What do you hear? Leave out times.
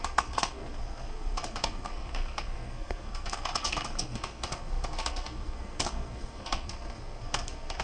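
Computer keyboard being typed on in quick bursts of key clicks, with short pauses between the bursts.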